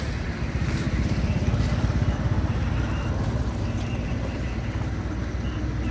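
Low, steady engine rumble that swells about a second in and eases off again a couple of seconds later.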